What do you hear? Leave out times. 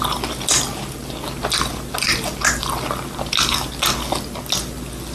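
Close-up eating sounds of sauce-coated Korean fried chicken (yangnyeom chicken): short, sharp crunches from biting the crisp coating and chewing, scattered irregularly.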